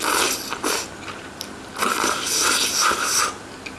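A person eating cold green-tea soba (cha soba) noodles close to the microphone: wet mouth sounds of taking in and chewing noodles, in a short spell in the first second and a longer spell of about a second and a half past the middle.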